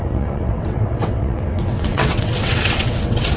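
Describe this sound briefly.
Small clear plastic bags of diamond painting drills crinkling and clicking as they are picked up and dropped onto a desk.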